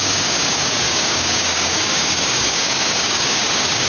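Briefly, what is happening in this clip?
Fast mountain river rushing over rocks.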